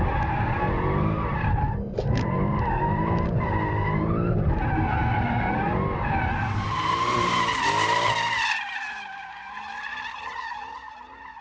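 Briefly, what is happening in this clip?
Mercedes-Benz C63 AMG 507 Edition's 6.2-litre V8 revving up and down in a drift while the rear tyres squeal steadily.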